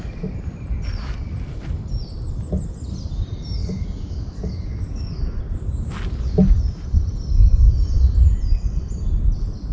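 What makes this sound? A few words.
bird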